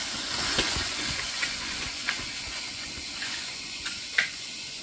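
Steady high hiss with a few short, sharp clicks or snaps scattered through it. The loudest click comes near the end.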